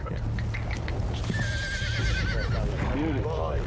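Horse neighing: one wavering whinny about one and a half seconds in, lasting about a second.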